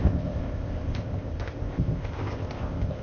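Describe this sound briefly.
Jeep driving slowly over a rocky dirt track: a steady low rumble of engine and tyres, with scattered clicks and rattles as it rolls over stones.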